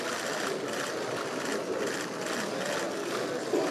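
Many press camera shutters firing in rapid bursts, a dense clatter of clicks, over low murmured conversation.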